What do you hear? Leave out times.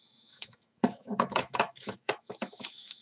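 Wide duct tape being pulled off the roll in a run of sharp crackles, with paper rustling as the strip is laid along a paper grocery bag.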